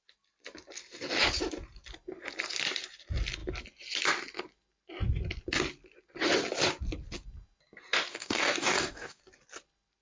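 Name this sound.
packaging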